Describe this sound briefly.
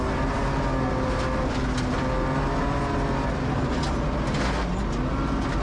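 BMW E36 rally car's engine flat out on a gravel stage, heard from inside the car: the revs climb and fall back again and again through gear changes and lifts. Under it runs a constant rush of gravel, with stones ticking against the car.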